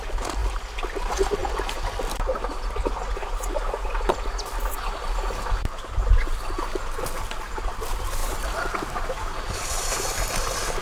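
Water trickling, with scattered light clicks and taps throughout.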